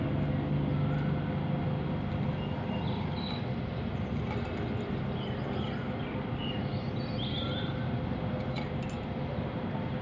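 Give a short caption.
Steady low background rumble and hum with occasional faint, short bird chirps and a few light clicks.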